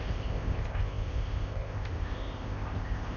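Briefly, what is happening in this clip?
Heavy diesel truck engine running at low speed as a UD Quester multi-axle cargo truck manoeuvres.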